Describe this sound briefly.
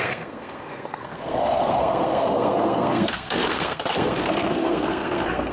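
Skateboard wheels rolling on concrete and paving, with a few sharp clacks of the board hitting the ground or a ledge.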